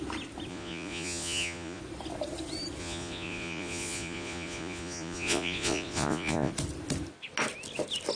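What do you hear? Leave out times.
Cumin and coriander seeds pounded with a pestle in a mortar.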